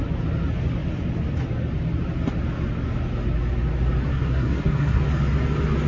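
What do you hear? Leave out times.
Heavy machinery engines running steadily.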